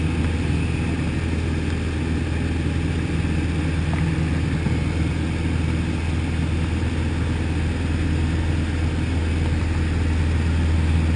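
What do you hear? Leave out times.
Light aircraft's piston engine and propeller heard from inside the cockpit in flight: a loud, steady low drone that changes little in pitch during the aerobatic manoeuvres.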